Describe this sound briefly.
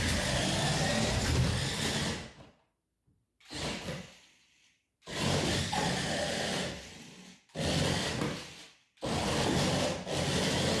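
Small electric motor and gearbox of a toy RC car whirring as it drives across a wooden floor.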